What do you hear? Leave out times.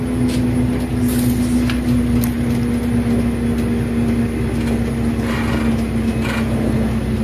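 Distant motorboat engine droning, its pitch slowly falling as it fades out, over a steady low hum.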